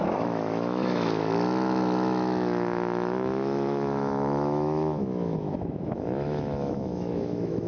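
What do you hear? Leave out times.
ATV quad bike engine revving up and down over and over as it drifts on dirt.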